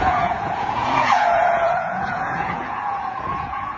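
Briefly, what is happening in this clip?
Car tyres squealing in a continuous drift, the squeal wavering up and down in pitch.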